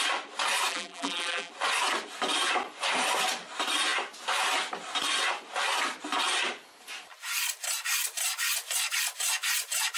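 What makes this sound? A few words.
hand plane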